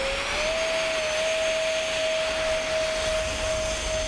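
Two 50 mm electric ducted fans on a foam radio-controlled Boeing 747 model whining during a takeoff roll on grass. The pitch rises in the first second, then holds steady over a rushing hiss of air. The fans are not at full throttle.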